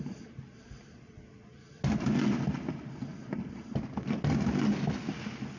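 Aerial fireworks shells bursting: two sharp bangs, the first about one and a half seconds in and the second about two and a half seconds later, each trailed by echoing rumble and many smaller pops.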